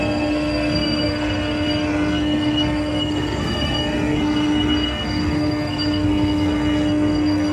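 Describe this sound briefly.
Long-bar induction hardening and tempering line running: a steady, loud industrial drone with a held low hum and several steady high whines over it.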